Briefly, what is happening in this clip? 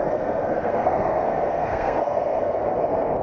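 Gas GoPed GSR46 scooter's small two-stroke engine running steadily under way at speed, with wind noise on the helmet-mounted microphone.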